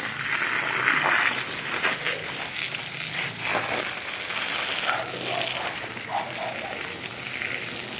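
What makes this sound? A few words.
garden hose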